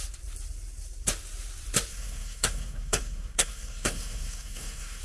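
Sickle chopping through thick fodder grass stalks: a run of about seven sharp chops, roughly one every half second to a second, over a low steady rumble.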